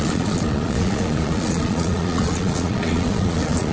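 Hand kneading raw minced mutton in a plastic bowl: soft, irregular squishing of the meat, over a steady low hum.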